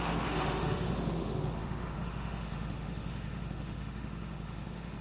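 Inline-four motorcycle engine running steadily with a low, even hum, easing slightly quieter over the last few seconds.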